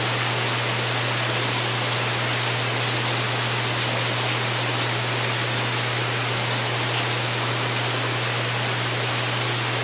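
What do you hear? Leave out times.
Steady rain pattering on a porch roof, an even hiss with no changes, over a steady low hum.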